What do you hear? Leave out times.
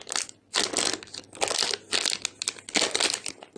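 Clear plastic piping bag crinkling and tearing as hands peel it off a lump of red slime, with the slime crackling and squishing between the fingers.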